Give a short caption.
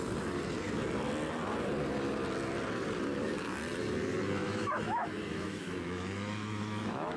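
Vintage motocross motorcycles racing, their engines revving up and down through the gears.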